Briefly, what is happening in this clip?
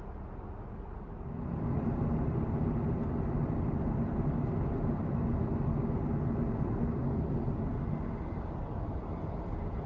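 Steady jet airliner cabin noise in flight: an Airbus A330's engines and rushing air heard from inside the cabin.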